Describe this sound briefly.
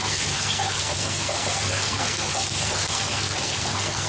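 Barbecue-sauced turkey breast sizzling on a charcoal grill over hot coals: a steady hiss.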